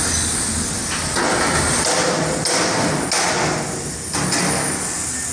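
Four sharp metal bangs, steel being struck, spaced roughly two-thirds of a second apart starting about a second in, each ringing briefly, over the steady background noise of a steel fabrication shop.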